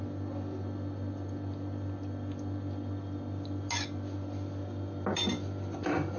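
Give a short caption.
Metal spoon clinking and scraping against a ceramic bowl as yogurt is spooned out onto a plate.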